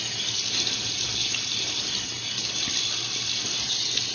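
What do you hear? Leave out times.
Bathroom sink tap running steadily into the basin, with water for wetting the face before lathering for a shave.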